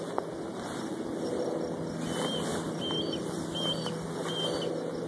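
A bird calling faintly, one short high chirp repeated four times about three-quarters of a second apart, over a quiet background hiss.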